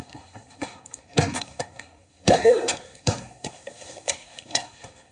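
A basketball bouncing on a concrete driveway: three sharp thuds, the loudest about one and a half seconds in and the next two about a second apart, then a few fainter taps.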